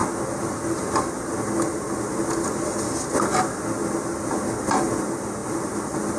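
Wooden stir stick knocking and scraping against the inside of a fiberglass rocket body tube while epoxy is spread: a few faint light clicks, the sharpest about four and a half seconds in, over a faint steady hum.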